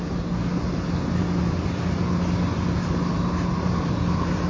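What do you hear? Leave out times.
Skateboard wheels rolling on smooth concrete, a steady low rolling noise as the skater rides toward the rail.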